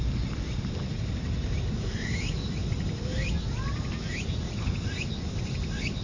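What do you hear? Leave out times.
Steady low outdoor rumble of wind or distant traffic.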